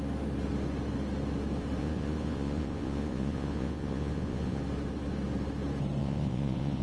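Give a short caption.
Cessna 172's piston engine and propeller droning steadily, heard inside the cabin.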